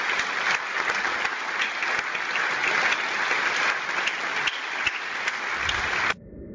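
Audience applauding: dense, steady clapping from a large crowd that cuts off abruptly near the end.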